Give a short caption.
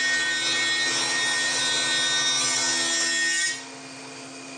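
Carbatec CTJ-381X 15-inch thickness planer with a helical cutterhead, running and planing a board: a loud, steady cutting sound with a constant high whine over the motor hum.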